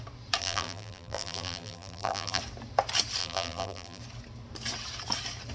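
A spoon stirring and tossing chunks of oiled, seasoned root vegetables in a plastic bowl: irregular clicks and scrapes of the spoon against the bowl, with the soft shuffle of the pieces turning over.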